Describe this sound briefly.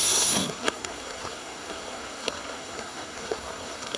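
A scuba diver breathing through a regulator underwater.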